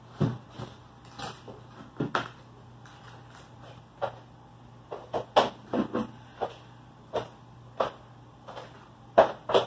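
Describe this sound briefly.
Irregular light knocks and clicks of a plywood bulkhead being handled and fitted against the skiff's plywood bottom panels, with a steady low hum underneath.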